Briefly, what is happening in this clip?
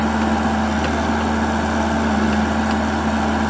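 Engine of a compact tracked rock-drill rig running steadily while it moves and raises its drill boom.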